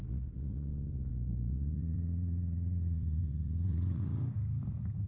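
Motorcycle engine running, its note climbing through the middle and dropping away sharply a little over four seconds in.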